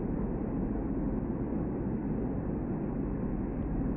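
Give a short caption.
Steady low hiss of room noise, with a couple of faint light ticks from metal knitting needles as stitches are knitted.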